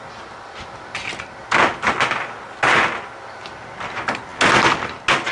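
Half-inch galvanized hardware cloth rattling and scraping as the stiff wire mesh is handled on a workbench: a series of sharp metallic rattles, loudest about two and a half seconds in.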